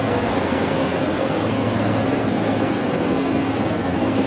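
Aircraft machinery running steadily on the ramp: a loud, even drone with a low hum beneath it.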